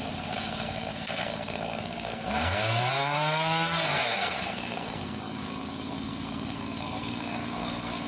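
Petrol pole saw engine idling, revved once for about two seconds so its pitch rises and falls back to idle, then speeding up again near the end.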